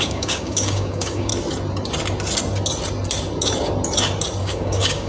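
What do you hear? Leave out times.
Spoon scraping and clicking against dishware as soaked rice is added to a plastic blender jar.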